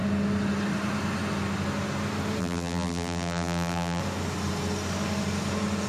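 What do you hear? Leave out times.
Hitachi Zaxis 200 excavator's diesel engine running steadily under working load as the machine digs and swings, the engine note swelling at times. A few short knocks stand out above it.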